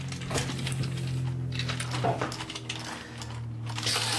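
Plastic clicking and clacking of a two-player Marvel Superhero Slam fighting toy as the Iron Man and Hulk figures are worked by hand and knock against each other, a string of sharp clicks over a low steady hum.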